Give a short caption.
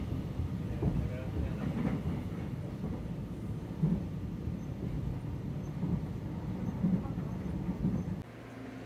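Electric commuter train running, heard from inside the carriage: a steady low rumble of wheels on the rails with small irregular knocks.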